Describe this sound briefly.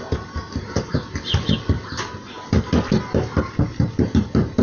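Hands patting and pressing an oiled ball of msemen dough out flat on a table.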